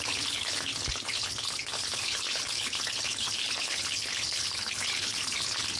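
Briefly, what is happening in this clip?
Mustard seeds sizzling in hot oil in a kadhai, a steady high hiss full of small crackles.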